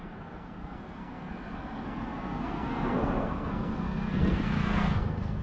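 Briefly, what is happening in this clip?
Wind rumbling on the microphone of a moving scooter. A car passes close by.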